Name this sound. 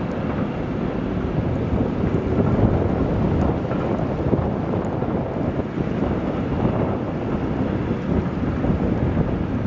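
wind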